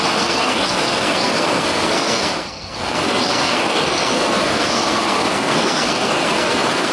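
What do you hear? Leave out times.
Outdoor ambience: a steady rush like running water.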